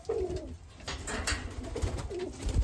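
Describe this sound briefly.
Domestic pigeons cooing.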